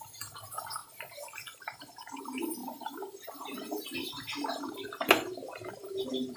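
Thick gravy with stuffed pointed gourds bubbling at a boil in a pan, an irregular glugging of bursting bubbles. A single sharp click comes a little past halfway.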